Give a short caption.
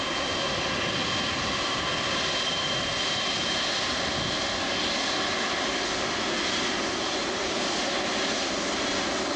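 A Boeing 777-300ER's General Electric GE90 turbofans at low taxi power as the airliner rolls off the runway and turns past on the exit taxiway after landing: a steady, low jet-engine sound.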